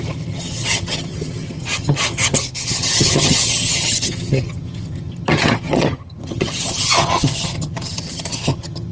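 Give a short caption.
Cardboard and plastic packaging of a NECA Predator Throne diorama box being handled and opened: scraping, rustling and scattered knocks over a steady low hum.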